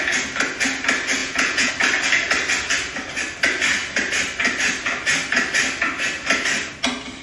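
Carrot pushed down through a handheld vegetable slicer, each slice cut with a crisp crunch in a rapid, even run of about four a second, with a brief pause about halfway.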